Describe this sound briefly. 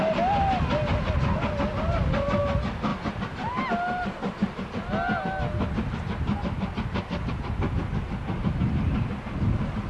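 DB class 23 steam locomotive hauling a train of passenger coaches past and away, with a fast regular beat that fades as the train recedes.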